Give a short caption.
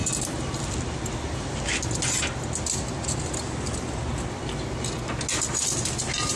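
Metal tongs clicking and clinking against the steel cooking grate of a Weber Smokey Mountain smoker and the rim of a plate as chops are lifted off and laid on. The clinks are scattered and irregular.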